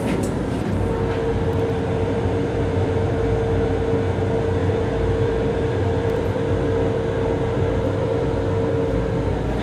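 Steady rumble and hiss of a Long Island Rail Road M7 railcar, heard inside its small restroom, with a steady hum at one pitch that sets in about half a second in and fades near the end. A few short clicks near the end.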